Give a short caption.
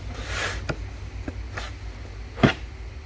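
Hand handling noises at a table: a rustle and a few knocks.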